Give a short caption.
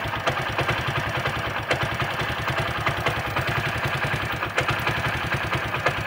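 A motor vehicle engine running steadily with a low pulsing hum.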